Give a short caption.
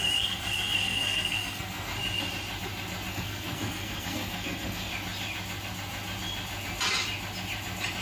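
Tyre-changer machine working a tubeless tyre onto an alloy car rim: a steady low hum.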